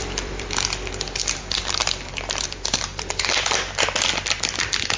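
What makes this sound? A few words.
plastic packet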